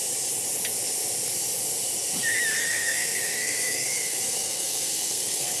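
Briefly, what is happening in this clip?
Kangaroo steak sizzling on a hot griddle over a portable gas stove.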